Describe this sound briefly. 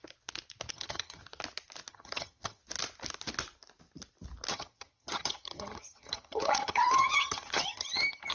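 Crinkling and rustling of a large plastic mystery bag as it is handled and cut open with scissors.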